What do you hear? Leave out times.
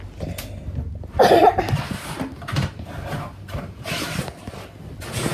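Scattered rustling and handling noise as plastic toy ponies are moved about and set down on a hard surface.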